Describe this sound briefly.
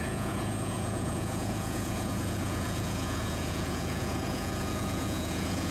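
Freight train approaching and passing behind GE diesel-electric locomotives, the engines and wheels on rail rumbling steadily and growing louder as the train nears.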